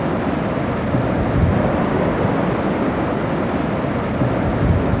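Ocean surf washing onto the beach, mixed with wind buffeting the microphone: a steady rushing noise with an unsteady low rumble.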